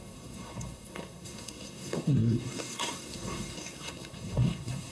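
A metal fork clinking and scraping against a bowl while eating gnocchi, quiet, with one sharp clink about three seconds in and a couple of soft low knocks.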